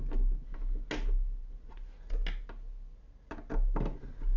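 Scattered light clicks and knocks of a 3D-printed handbag's hard parts being handled and fitted together, about half a dozen, the loudest about a second in.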